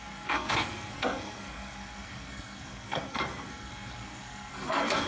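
Sharp metallic knocks and clatters in three bursts, the last the loudest, as an aluminium window profile is handled against the metal bed and fence of a double-head cutting saw. A steady low hum runs underneath.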